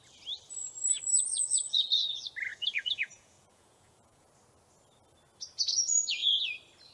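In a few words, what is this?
bird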